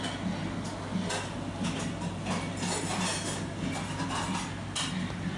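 Scattered light clinks and knocks over a steady low hum, with faint voices in the background.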